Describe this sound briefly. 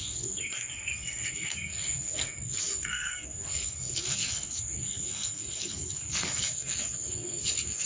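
Outdoor ambience with a steady high-pitched insect drone and a few short bird calls.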